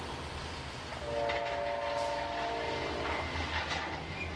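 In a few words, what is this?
train horn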